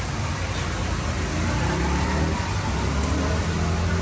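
Steady low background rumble, with faint, indistinct voice-like sounds partway through.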